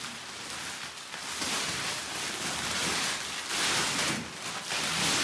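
Clear plastic wrapping film crinkling and rustling loudly as it is pulled off and bunched up from a roll-packed foam mattress, in several swells.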